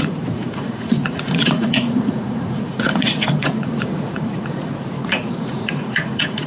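Small clicks and light metallic rattles of a string trimmer's carburetor and throttle cable being handled as the cable is worked free of the carburetor's throttle linkage, with a few sharper clicks near the end.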